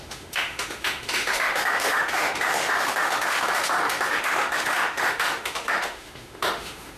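Small audience applauding: clapping starts about half a second in, thickens for several seconds, tapers off, and ends with one last clap near the end.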